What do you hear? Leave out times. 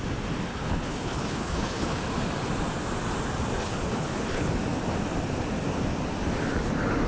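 Tall waterfall pouring into a plunge pool: a steady, unbroken rush of falling and splashing water.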